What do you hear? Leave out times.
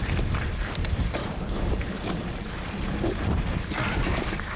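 Wind rumbling on the camera microphone of a mountain bike riding down a dry dirt singletrack. Short knocks and rattles come from the bike and its tyres on the rough trail.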